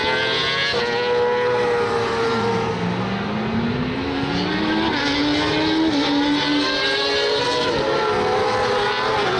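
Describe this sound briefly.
Several racing sidecar outfits' engines at high revs, overlapping as they pass.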